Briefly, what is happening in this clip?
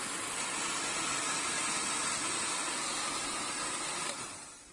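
Countertop electric blender running, puréeing cooked chiles and tomatoes into a liquid sauce.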